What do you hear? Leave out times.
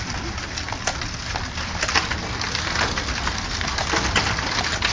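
A horse's hooves clopping and a carriage's wheels rolling on a paved path as a horse-drawn carriage passes close by, in irregular sharp knocks over a steady low rumble.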